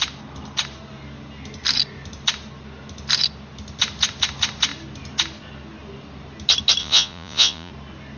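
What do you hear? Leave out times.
Sharp computer-mouse clicks, about twenty of them, unevenly spaced with a couple of quick runs, as chips are clicked onto an online roulette betting table. A faint steady low hum lies underneath.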